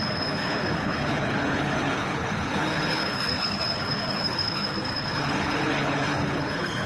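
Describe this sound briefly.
Pakistan Railways Khyber Mail passenger train running on the track, heard from an open coach door.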